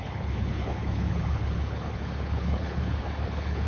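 Auto-rickshaw running along a road, heard from inside its open passenger cabin: a steady low engine drone with road noise.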